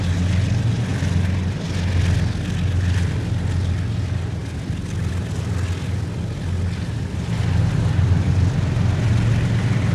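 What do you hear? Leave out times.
Diesel locomotives of a freight train running under power.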